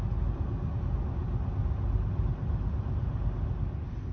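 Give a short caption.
Semi truck's diesel engine running at low speed as the tractor-trailer is turned and parked, a steady low rumble.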